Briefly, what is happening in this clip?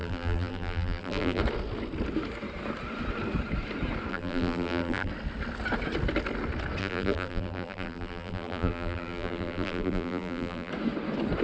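Mountain bike riding fast down a dirt forest singletrack: tyres rolling over packed dirt and roots, with the bike clattering and knocking over bumps and a steady low rumble of vibration and wind on the handlebar-mounted camera.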